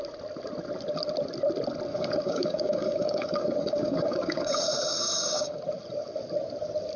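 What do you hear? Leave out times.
Scuba breathing heard underwater through a regulator.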